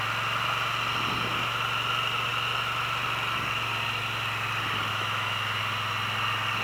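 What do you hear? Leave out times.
ATV engine running at low trail speed, its note stepping up and down several times as the throttle opens and closes, with a steady high whine over it.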